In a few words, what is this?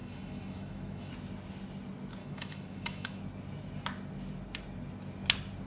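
hand tool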